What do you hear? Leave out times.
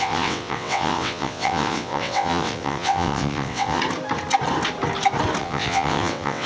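Old black Ruston-type horizontal stationary engine with a large flywheel, running steadily: an even, unbroken rhythm of knocks from the engine.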